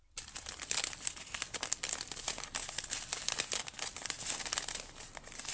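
Small clear plastic zip-lock bags of diamond-painting drills crinkling and rustling as they are handled, a dense, irregular crackle that starts about half a second in.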